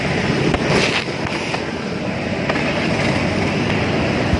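Steady rush of road and wind noise from riding a motorbike along a wet street, with no distinct engine note standing out.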